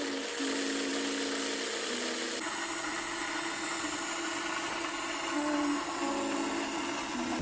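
Electric blender running steadily, grinding the chili sauce ingredients.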